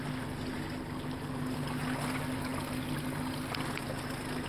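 Boat engine running steadily, a low even hum, with two sharp clicks in quick succession near the end.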